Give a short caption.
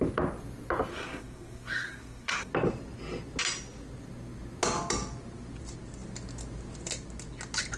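Kitchen bowls knocking and clinking in a series of separate sharp taps.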